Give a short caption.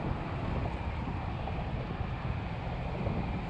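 Steady wind buffeting the microphone, with the wash of small waves on the water beneath it.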